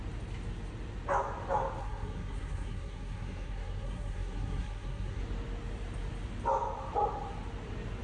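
A dog barking in two pairs of short barks, one pair about a second in and another near the end, over the steady low drone of a ferry's enclosed vehicle deck.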